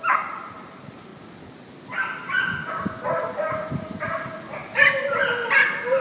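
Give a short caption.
A pack of hunting hounds baying in chorus on a rabbit's trail, many overlapping howling barks.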